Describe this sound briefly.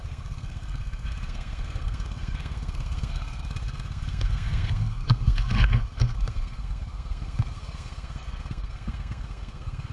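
Royal Enfield Bullet Electra 350 single-cylinder engine running at low speed on a rough dirt track, with a steady low thump.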